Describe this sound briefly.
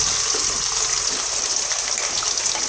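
Raw chicken pieces frying in hot cooking oil in an iron karahi: a steady hissing sizzle that eases slightly, with a few small crackles.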